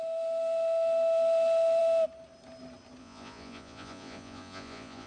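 Whistle of a small 1909 0-6-0 well-tank narrow-gauge steam locomotive, blown in one long steady note that swells louder and cuts off abruptly about two seconds in, dipping slightly in pitch as it stops. Softer steam hissing with light clicks and knocks follows.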